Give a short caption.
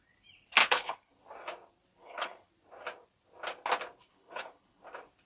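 A plastic ball-track cat toy knocking and rattling as kittens bat the ball around it.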